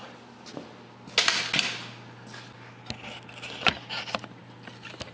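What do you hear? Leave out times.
Handling noise as the camera is moved and set up: scattered clicks and knocks.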